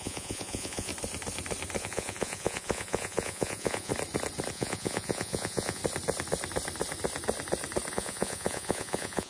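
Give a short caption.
ABM CNC Quilter computerised quilting machine stitching leather seat hides: a few clicks as it starts.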